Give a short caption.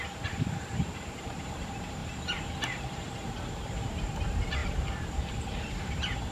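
Songbirds chirping and calling, many short chirps scattered throughout, over a low rumble.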